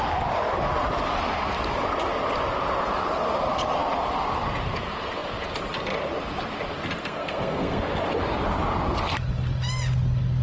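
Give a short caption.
Wind buffeting the microphone and water noise on an open boat.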